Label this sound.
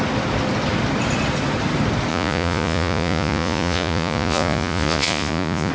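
background rumble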